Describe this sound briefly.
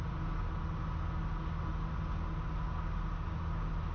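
Mercedes diesel engine of a 2007 Thomas HDX school bus running steadily, with steady higher hums over the low engine note.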